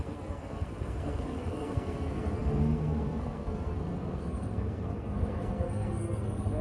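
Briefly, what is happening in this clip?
City street ambience: a steady low vehicle rumble with passers-by talking.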